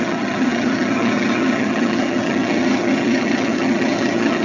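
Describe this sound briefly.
Wood lathe running steadily at its slowest speed, a constant motor hum with a hiss over it, while a cloth towel buffs wax off the spinning African blackwood handle.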